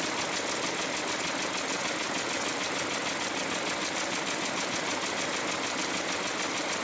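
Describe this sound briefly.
Multi-functional bead sewing machine running, its needle head stitching beads onto fabric with a loud, fast, even mechanical rhythm.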